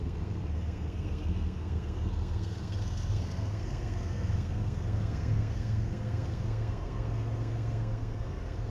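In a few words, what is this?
diesel locomotive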